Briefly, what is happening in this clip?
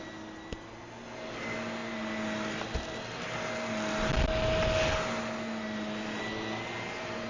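A vacuum cleaner running with a steady motor hum.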